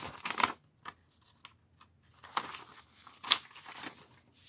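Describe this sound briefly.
Paper pages and folded paper inserts of a handmade junk journal being turned and unfolded by hand: irregular rustles, crinkles and light paper clicks.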